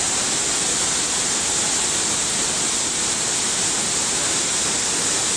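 Waterfall rushing steadily: an even, unbroken hiss of falling water with no breaks.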